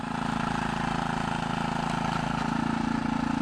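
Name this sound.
snowblower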